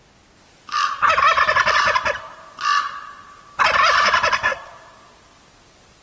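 Wild turkey gobblers gobbling: two loud, rattling gobbles about two and a half seconds apart, with a shorter, fainter call between them.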